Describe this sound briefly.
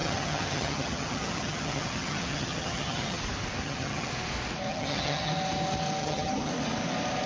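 Post-war O gauge toy trains running on tubular three-rail track: the steady rumble and clatter of wheels and motors.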